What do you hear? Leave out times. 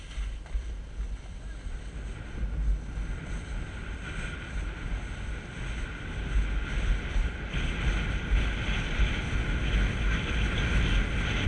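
Snowboard sliding and scraping over snow during a downhill run, a hiss that swells and fades with the turns, under steady wind buffeting on the microphone.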